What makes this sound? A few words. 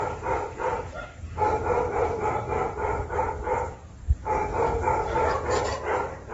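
dog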